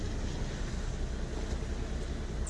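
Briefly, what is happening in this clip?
Fishing boat's engine running steadily as it motors slowly through a harbour, with water washing along the hull and some wind on the microphone.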